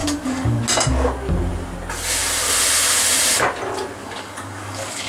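A wire whisk stirring thick batter in a glass bowl, with a sharp knock about half a second in, then a steady rush of running tap water for about a second and a half, as water is fetched to thin the batter.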